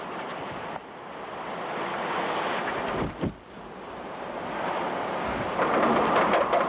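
Hurricane winds blowing hard across the microphone in a steady rush. About six seconds in the wind grows louder, with a spell of rapid crackling buffets.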